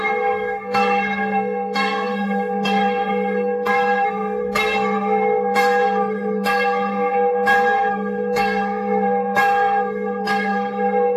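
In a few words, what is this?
church bell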